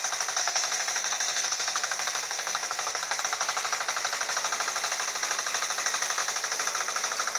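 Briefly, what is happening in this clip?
Walk-behind hand tractor's small engine running steadily under load as it tills weedy ground, a rapid even chugging that grows louder as the machine comes closer.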